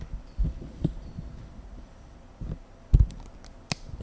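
Dull thuds and a few sharp clicks from card boxes being handled on a desk. The loudest thud comes about three seconds in, followed by a sharp click about a second later.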